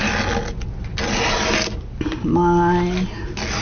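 The point of an embroidery wand scratching along the paper backing of a sticky water-soluble stabilizer, scoring it in three strokes with short pauses between them. A brief hummed voice sound comes a little past halfway.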